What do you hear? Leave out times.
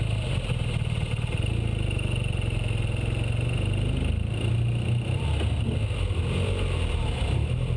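BMW R1200GS flat-twin boxer engine running under load on a climb, with steady wind and road hiss.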